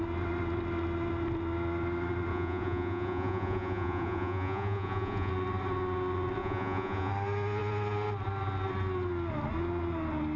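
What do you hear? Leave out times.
Racing motorcycle engine held at high revs, heard from an onboard camera.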